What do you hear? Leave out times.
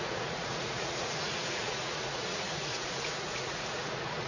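Steady rushing wash of ocean surf mixed with wind.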